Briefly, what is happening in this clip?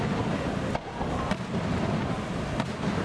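Aerial fireworks shells bursting.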